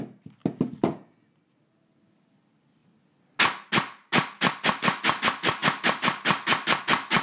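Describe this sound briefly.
Airsoft AEG gearbox with 13:1 SHS gears, a Kanzen motor and an ASCU Gen3 trigger unit, dry-firing on the bench: each cycle is a sharp clack as the piston slams forward. A few single shots come first.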